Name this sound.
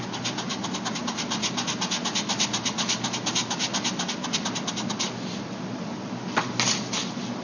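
pencil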